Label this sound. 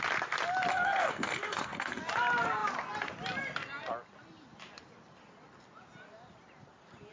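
baseball bat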